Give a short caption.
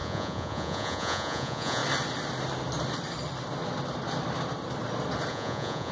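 Interior ride noise of a Neoplan AN460A articulated diesel bus: a low engine drone over steady road and cabin noise, with a few short knocks.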